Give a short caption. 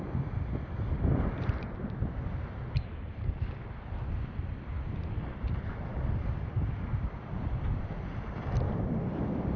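Whitewater rapids rushing loudly around a kayak, heard close up on a body-mounted action camera.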